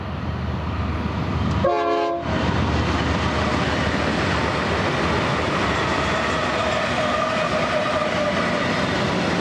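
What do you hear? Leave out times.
GE ES44DC diesel locomotives approaching and passing, their engine rumble growing steadily louder.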